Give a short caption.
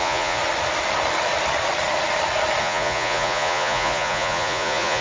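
Sawmill machinery running steadily with a loud hissing mechanical noise.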